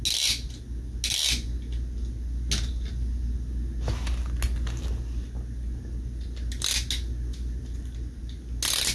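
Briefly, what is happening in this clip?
Plastic Beyblade tops and launchers being handled and readied for a battle: about ten short rattling, scraping sounds at uneven intervals.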